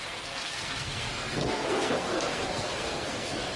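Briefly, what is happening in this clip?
Thunderstorm: steady rain with rumbling thunder.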